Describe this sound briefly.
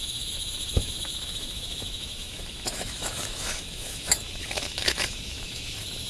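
A steady high-pitched insect chorus trills throughout. Over it come scattered clicks, rustles and a few short zip-like sweeps as a nylon dome tent is handled at its corners and door.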